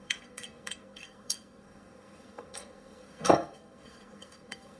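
Fingers scraping grated lemon zest off a plastic plate into a plastic mixing bowl: a quick run of light clicks, about four a second, then one louder knock about three seconds in.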